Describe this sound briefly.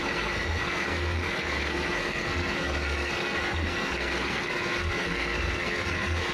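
Band sawmill running steadily: continuous machine noise with a constant high-pitched tone from the running saw.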